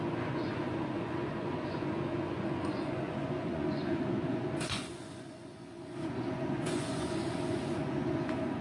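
A TA501i 500-ampere MIG/MAG welding machine, switched on and idling, with a steady hum. About four and a half seconds in there is a sharp click, then a high hiss in two short spells.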